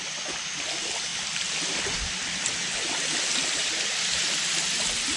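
Steady rush of water flowing below a dam, with a few faint ticks and knocks.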